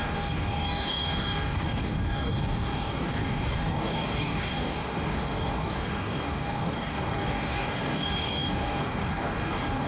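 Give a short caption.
Antonov An-225 Mriya's turbofan engines running as the aircraft rolls along the runway: a steady jet roar with several high whining tones over it.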